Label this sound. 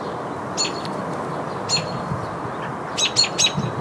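robin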